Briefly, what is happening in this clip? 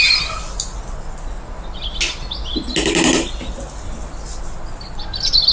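Birds chirping on and off in the background, with a few sharp clicks and taps from small metal utensils and a tiny aluminium pan being handled.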